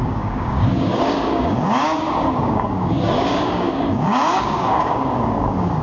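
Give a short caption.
Porsche Cayman S with an Armytrix full exhaust system accelerating hard.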